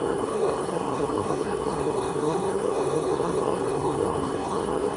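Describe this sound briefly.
Hoover H-Wash 300 Plus washing machine spinning its empty drum at a steady 600 rpm: an even hum with a thin high-pitched whine over it. The owner suspects the drum bearings may be starting to go.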